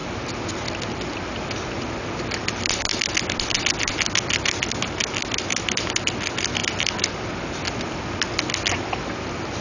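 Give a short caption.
Flying squirrel gnawing and crunching food held in its paws: bursts of sharp, rapid clicks.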